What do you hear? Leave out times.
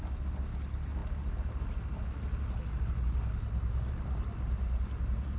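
Boat engine idling at low speed, a steady low rumble.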